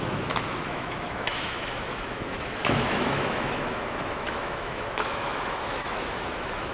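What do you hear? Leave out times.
Ice hockey play on an indoor rink: skate blades scraping the ice under a steady hiss, broken by sharp clacks of sticks striking the puck and each other, about a dozen scattered through.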